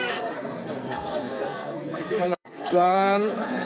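People chatting close by, several voices overlapping. The sound drops out for an instant about two and a half seconds in.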